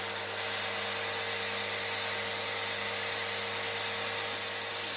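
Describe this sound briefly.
A few knocks and clicks.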